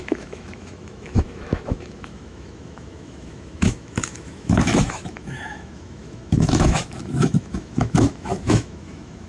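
A cardboard shipping box being handled and its packing tape slit and torn open: a string of short scrapes, rips and knocks, busiest from about six to eight and a half seconds in.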